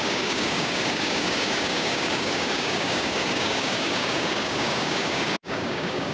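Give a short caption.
Waterfall rushing.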